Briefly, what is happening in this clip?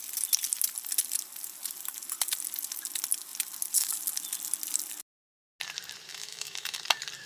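Halved hard-boiled eggs frying in hot oil in a metal wok: steady sizzling with many small sharp pops.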